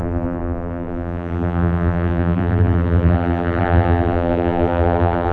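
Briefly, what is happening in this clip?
Boeing 747 freighter jet engines on a landing: a steady low rumble.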